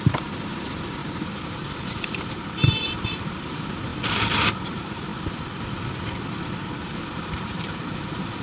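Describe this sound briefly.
Paper and craft tools being handled.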